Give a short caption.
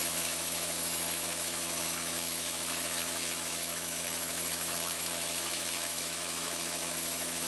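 Bell 206 JetRanger helicopter running steadily on the helipad, its single turbine engine and rotor keeping an even, unchanging sound.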